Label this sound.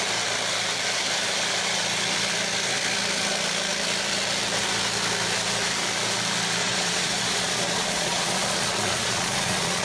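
rock tumbler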